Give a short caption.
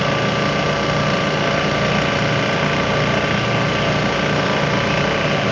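Engines running steadily, a continuous drone with an even low throb.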